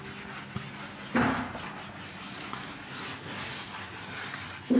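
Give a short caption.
A cloth wiping a whiteboard clean: a soft, steady rubbing hiss.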